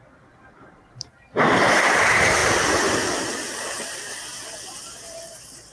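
A long breathy exhale or sigh close to the microphone: a soft hiss with no pitch that comes in suddenly and fades away over about four seconds, after a faint click.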